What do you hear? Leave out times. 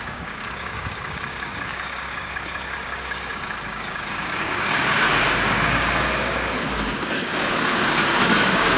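Semi-trailer truck with a flatbed trailer approaching and driving over a railway level crossing.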